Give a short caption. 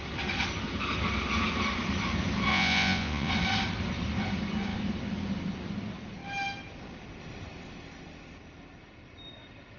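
Malaxa diesel railcar running into the station.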